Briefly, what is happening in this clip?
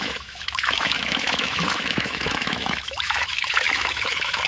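Spring water running and splashing over a waterproof action camera as it is rinsed in the flow.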